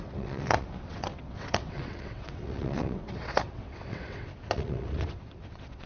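Scattered sharp clicks, about seven of them at irregular spacing, over light shuffling.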